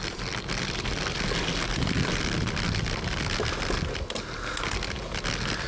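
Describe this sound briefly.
Wind buffeting the microphone of a camera on a moving bicycle, with tyre noise on a coarse chip-seal road and many sharp rattling clicks.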